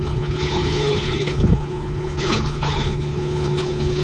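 Kubota U55-4 mini excavator's diesel engine running steadily under load, driving an MTL XC5 hydraulic brush cutter, with a few sharp cracks as the cutter hits brush.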